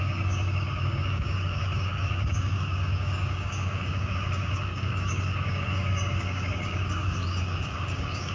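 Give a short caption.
A chorus of paddy-field frogs calls continuously.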